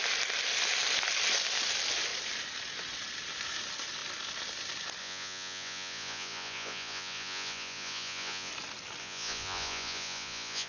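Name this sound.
frying potatoes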